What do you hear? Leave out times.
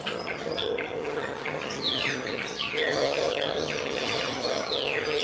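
Caged Java sparrows chirping: repeated quick chirps that slide down in pitch, calling over one another.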